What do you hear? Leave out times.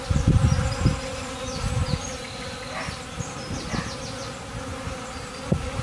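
Honeybees buzzing steadily around a bee drinker. The swarm hum is broken by a few low rumbles.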